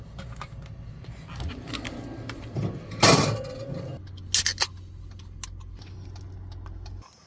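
Metal drink cans clinking and clattering on a wire shelf as one is pulled from a glass-door drink cooler, over a steady low hum. The loudest clatter comes about three seconds in. Near the end the hum cuts off and a faint, steady insect chirring takes over.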